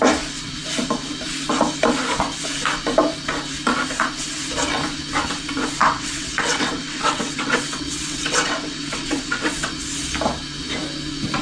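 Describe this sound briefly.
Thin wooden rolling pin rolling and tapping on a wooden board as flatbread dough is rolled out, a steady run of light clacks.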